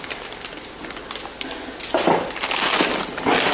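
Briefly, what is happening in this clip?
Plastic packaging bags crinkling and rustling as hands handle and pull at a boxed mixer grinder, with a few light knocks against the cardboard box. The handling comes in two spells.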